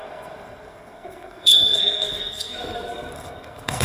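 A referee's whistle sounds about halfway through, one steady high blast lasting about two seconds, over voices echoing in a large sports hall. Just before the end comes the sharp thud of a ball being kicked on the hall floor.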